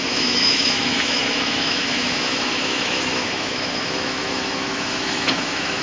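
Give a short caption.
Engines running steadily, with a low hum and a high, steady whine, and four sharp clicks spread through the sound.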